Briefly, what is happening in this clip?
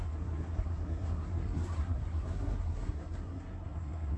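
Inside a city transit bus on the move: a steady low engine and road rumble with scattered rattles and clicks from the body and fittings.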